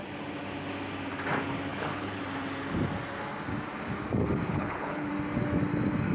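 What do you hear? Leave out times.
Diesel engine of a Komatsu PC200 hydraulic excavator running steadily as it digs earth and gravel.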